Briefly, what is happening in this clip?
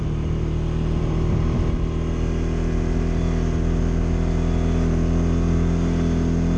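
CFMoto CForce 550 ATV's single-cylinder engine running steadily as the quad rides along a trail, the engine note easing briefly a few times.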